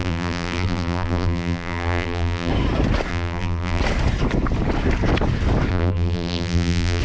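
Wind rushing over the microphone as a mountain bike descends at speed, with a constant rattle and clatter of tyres, chain and frame over rocky dirt.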